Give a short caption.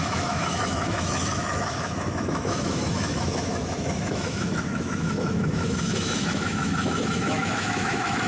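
Passenger train heard from on board, running along the line with a steady rumble and clatter of the coaches.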